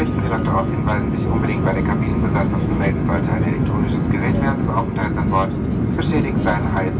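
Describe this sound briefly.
Steady, loud cabin roar of an Airbus A320 climbing after takeoff: engine and airflow noise heard from a window seat. A cabin announcement voice over the PA runs through it.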